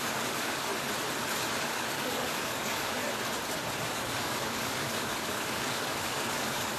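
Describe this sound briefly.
Heavy rain falling steadily on a corrugated metal roof and broad leaves, an even hiss that holds at a constant level.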